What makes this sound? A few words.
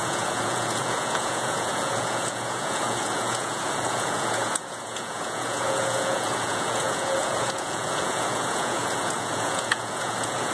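rain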